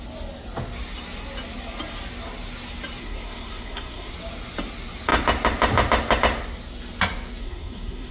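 A utensil knocking against a frying pan of sliced kielbasa while it is stirred: a quick run of about nine sharp taps in a little over a second, about halfway through, then one more tap.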